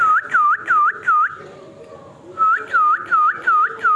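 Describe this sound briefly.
A person whistling short notes that rise and fall.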